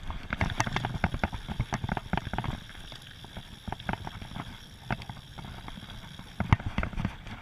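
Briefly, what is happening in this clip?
Mountain bike riding fast down a loose, rocky gravel trail: tyres crunching over stones, with frequent sharp rattles and knocks from the bike over the rough surface.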